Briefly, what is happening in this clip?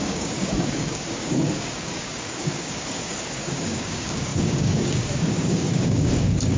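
Thunder rumbling over steady rain falling on a surface.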